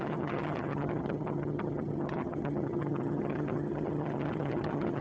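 ATV engine running at a steady pace with a constant drone, while wind buffets the microphone. Frequent short clicks and rattles come through as the quad rides over the bumpy dirt trail.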